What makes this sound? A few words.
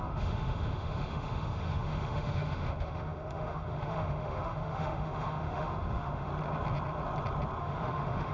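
wind noise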